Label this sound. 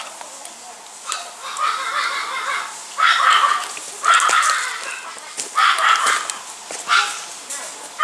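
dog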